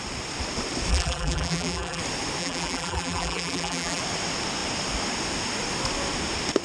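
Steady rush of water pouring over a dam spillway into the river, with wind buffeting the microphone at times.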